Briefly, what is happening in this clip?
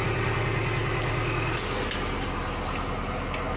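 Narrowboat's diesel engine running steadily, heard inside the cabin as a low drone that shifts in tone a few times, with a couple of faint clicks.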